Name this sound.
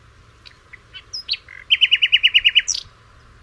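songbird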